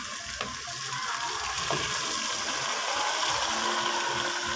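Raw pork pieces sizzling as they go into hot oil with sautéed onion and garlic, the sizzle growing a little louder about a second in. A few sharp clicks of a metal spoon against the plate and pot.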